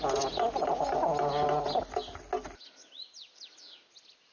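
Caged chickens clucking, cut off abruptly about three seconds in. A few faint, quick chirps of small birds follow.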